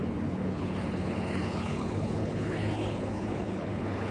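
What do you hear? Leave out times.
Motorcycle engine running steadily while riding on the road, with road noise; its low drone shifts a little in pitch a couple of times as speed changes.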